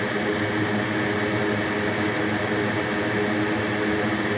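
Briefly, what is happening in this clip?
Steady whirring drone of a fan, a hum of many even tones.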